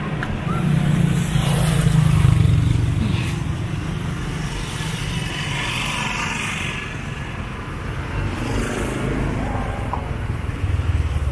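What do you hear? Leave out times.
Road traffic passing close by on the bridge, a steady low rumble with several vehicles swelling louder and fading in turn.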